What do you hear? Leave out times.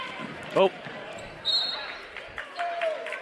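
Basketball game in a gym: a ball dribbling on the hardwood court under the chatter of a crowd.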